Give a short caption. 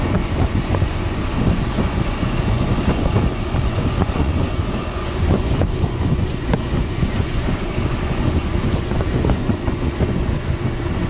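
Piaggio Beverly 300 scooter's single-cylinder four-stroke engine running steadily on the move, with wind buffeting the microphone.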